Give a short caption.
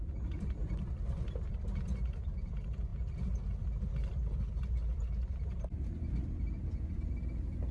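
Jeep Cherokee XJ on 35-inch mud-terrain tires heard from inside the cab: engine running under way.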